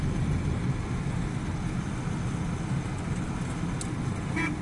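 Steady low rumble of engine and tyre noise inside a moving car's cabin, with a light click about four seconds in.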